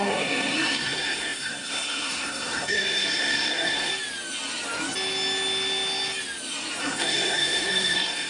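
Table saw ripping a pine board. The blade's whine sags in pitch and recovers about four times as the board is pushed through.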